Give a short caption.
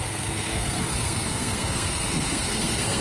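Heavy rain with a dump truck driving past on the flooded road.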